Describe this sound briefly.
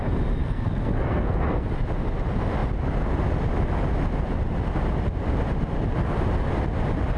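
Steady wind rush over the camera microphone of a moving motorcycle at road speed, with the motorcycle's engine running beneath it.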